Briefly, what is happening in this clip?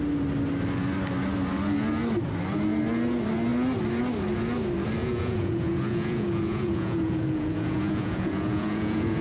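Snowmobile engine running at trail speed.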